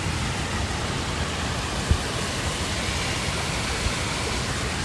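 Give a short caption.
Steady rushing hiss of outdoor background noise.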